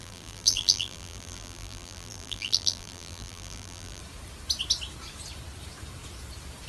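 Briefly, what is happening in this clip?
European goldfinch calling.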